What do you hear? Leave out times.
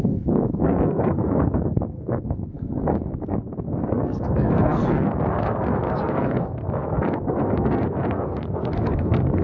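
Gusty wind buffeting the microphone.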